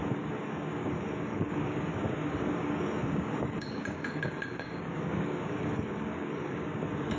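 Loud, steady drone of ship's engine-room machinery. A quick run of five or six metallic clinks comes about three and a half seconds in, and one more near the end, from hand tools on the steel body of a fuel injection pump held in a vise.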